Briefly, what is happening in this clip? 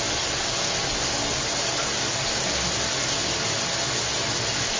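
Shower running: a steady, even hiss of water spraying down, with no breaks.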